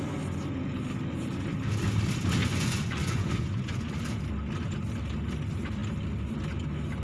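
Excavator's diesel engine and hydraulics running under load, heard from inside the cab while digging. About one and a half seconds in, the sound gets louder for a second or so, with scraping and knocking as the bucket works into rocky soil.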